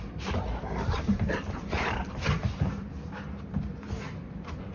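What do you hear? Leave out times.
Two golden retrievers play-wrestling.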